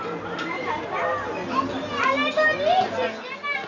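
Several voices shouting and chattering, some high-pitched, with a burst of louder calls a little after two seconds in.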